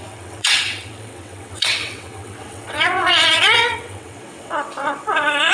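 Indian ringneck parrot vocalising: two sharp short sounds about a half and one and a half seconds in, then wavering, warbling calls in the second half.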